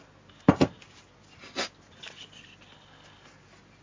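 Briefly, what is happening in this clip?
Metal clanks, clinks and knocks from a rusty, 20-year-old Lotus Elise S1 blower being taken apart by hand, its steel housing and parts knocking together and against tools.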